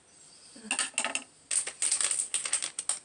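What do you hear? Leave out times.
Foil blind-bag wrapper crinkling and rustling in dense bursts of sharp crackles as it is cut with scissors and pulled apart by hand, with two short pauses.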